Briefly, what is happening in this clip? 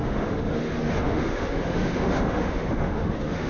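Enduro motorcycle engine heard from on board, its revs rising and falling over rough trail, with wind and frequent knocks and rattles from the bumps.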